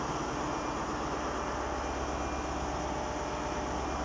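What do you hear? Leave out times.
Class 43 HST power car's diesel engine idling, heard close to its engine-room grille: a steady low hum under a loud rush of cooling air.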